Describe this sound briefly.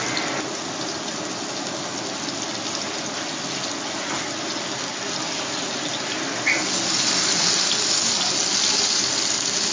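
Floured razorfish fillet frying in oil in a small iron pan, a steady sizzle.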